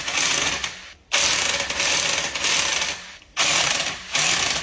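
Impact wrench run in five bursts, the first two long and the last three short, as it drives and tightens the wheel bolts while the wheel spacer is fitted.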